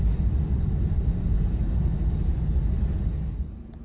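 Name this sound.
ship engine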